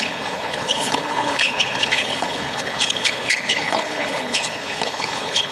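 Tennis rally on a hard court: rackets strike the ball crisply about once every second or so, with short sneaker squeaks on the court between hits.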